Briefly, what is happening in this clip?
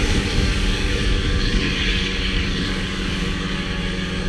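Arctic Cat snowmobile engine running under the rider as it crosses snow.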